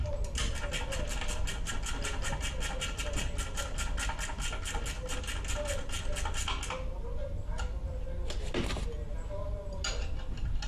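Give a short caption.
Ratchet wrench clicking rapidly as it turns a muffler mounting bolt, in two long runs with a short pause between, and a few single clicks and knocks before and after.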